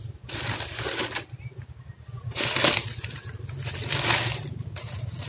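Plastic bags and wrappers rustling and crinkling as items are pulled out and handled, in four bursts of about a second each, over a low steady hum.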